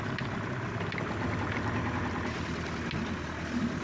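Small boat under way on a steady low electric trolling-motor hum, with water noise at the hull and a few sharp ticks.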